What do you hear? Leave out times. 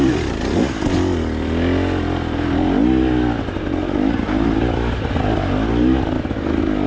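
Two-stroke KTM 300 TBI enduro motorcycle engine revving hard and unevenly, the throttle opened and shut over and over with short dips.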